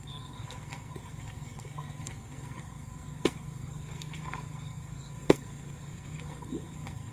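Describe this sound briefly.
Hoe blade chopping into wet mud in shallow water.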